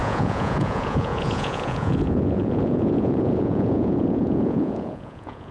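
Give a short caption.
Wind buffeting the microphone of a camera on a moving bicycle.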